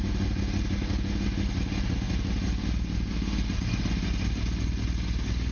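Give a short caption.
Ducati 916 SPS's L-twin engine running steadily without revving.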